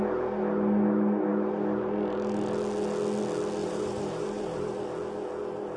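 A steady drone of several low held tones, slowly fading, with a faint hiss coming in about halfway through.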